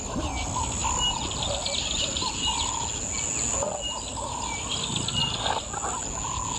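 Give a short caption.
Bush ambience of birds calling over a steady high insect drone.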